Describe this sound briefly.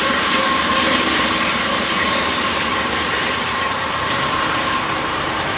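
Approaching intermodal freight train led by Canadian Pacific diesel locomotives running under power: a steady engine drone and rolling rumble.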